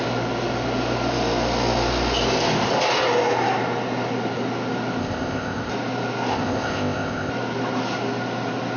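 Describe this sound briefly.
Commercial rack oven humming steadily.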